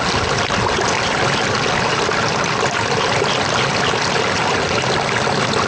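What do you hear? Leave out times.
Water trickling and running steadily in a small irrigation ditch beside rice paddies.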